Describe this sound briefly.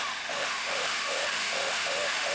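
A Bike Berry 49cc four-stroke motorized bicycle engine running.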